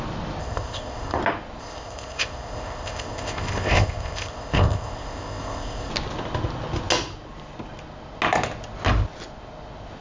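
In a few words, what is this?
CNC engraver parts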